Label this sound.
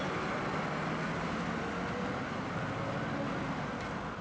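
ambulance siren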